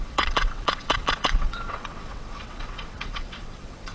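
Airsoft gun firing six quick semi-automatic shots in about a second, followed by a string of fainter shots.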